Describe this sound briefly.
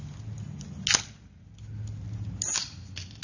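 Aluminium soda cans being opened.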